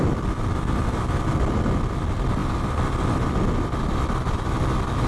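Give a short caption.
A 150cc motorcycle engine running at a steady road speed, its note holding mostly even, under heavy wind rushing over an action camera mounted on the moving bike.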